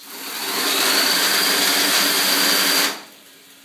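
Electric motor of an automatic hygienic toilet seat cover running for about three seconds, turning a fresh plastic film around the seat to clean it, then stopping suddenly.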